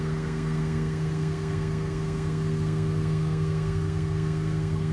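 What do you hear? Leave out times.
Twin Volvo Penta KAD300 diesel sterndrive engines running steadily at cruising speed on the plane, about 3300 RPM, heard from the helm with wind and water noise.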